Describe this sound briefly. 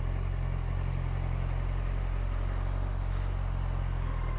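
Motorcycle engine running at a steady road speed while being ridden, mixed with wind noise into a loud, steady low rumble.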